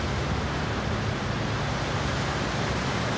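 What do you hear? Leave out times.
Steady wash of surf breaking on a sandy beach, an even hiss with a faint low hum underneath.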